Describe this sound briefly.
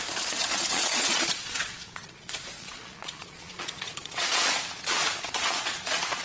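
Plastic packaging rustling and knocking as a bag of frozen shrimp is handled.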